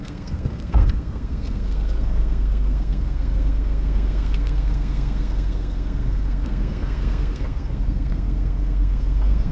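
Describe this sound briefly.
Small boat's outboard motor running at low speed.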